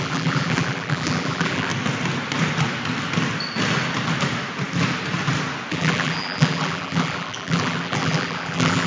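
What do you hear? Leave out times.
Basketballs dribbled rapidly and continuously on a hard court floor in a dribbling drill, the bounces coming fast and close together. A few short high squeaks come through now and then.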